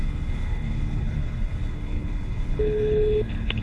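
Phone text-message notification: one short steady beep, about half a second long, nearly three seconds in, over a low steady rumble.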